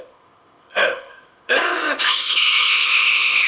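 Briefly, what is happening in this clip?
A man crying.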